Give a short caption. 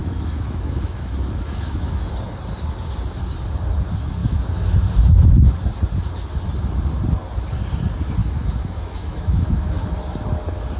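Outdoor ambience.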